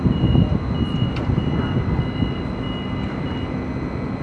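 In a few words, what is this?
tram door beeper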